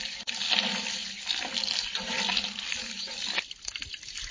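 Water splashing steadily into a steel bowl of rice for about three and a half seconds, then stopping. Softer, low sloshing follows as the rice is swished by hand in the water to wash it.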